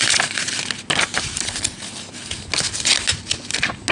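Glossy paper leaflets and coupon inserts rustling and crinkling as they are handled and shuffled, in irregular bursts with a quieter pause near the middle.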